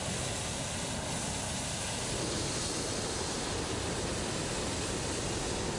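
Hot-air balloon's propane burner firing in one long, steady blast into the envelope, heating the air to stand the balloon upright during hot inflation.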